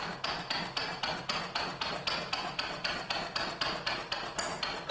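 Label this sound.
stationary engine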